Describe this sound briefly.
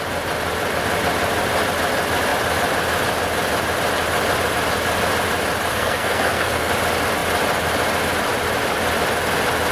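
Heavy truck's diesel engine running close by, loud and steady.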